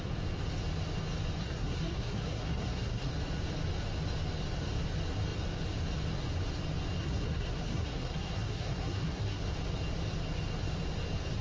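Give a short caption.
Steady noise in an Airbus A320 cockpit standing still on the runway, from the engines idling and heavy rain on the windscreen. It is a deep, even rumble with a faint steady whine above it.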